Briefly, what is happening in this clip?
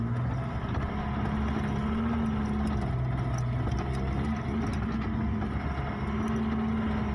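A vehicle's engine running under load on a rough dirt track, heard from inside the cab, its pitch rising and falling.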